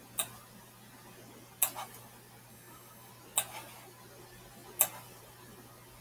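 Computer mouse button clicking four times, a couple of the clicks followed by a softer click about a fifth of a second later as the button is pressed and released while dragging, over a faint steady low hum.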